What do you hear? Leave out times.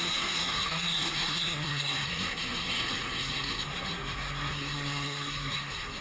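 Subaru WRX STI's turbocharged flat-four heard from inside the cabin, running hard on track: the engine note drops and climbs several times as the driver lifts, shifts and accelerates.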